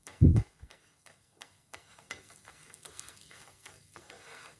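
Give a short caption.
Slotted spatula pressing and nudging a folded cheese pancake in a nonstick pan, with light clicks and scrapes of the spatula on the pan over a faint frying sizzle.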